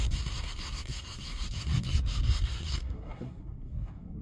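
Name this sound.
reel drag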